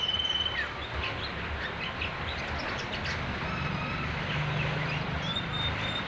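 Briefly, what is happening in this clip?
Songbirds singing a varied run of short whistles and chirps over the steady rush of a river.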